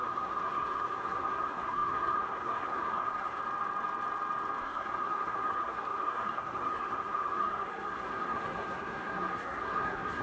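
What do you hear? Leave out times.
American Tool Works engine lathe running idle under power, the chuck turning without a cut.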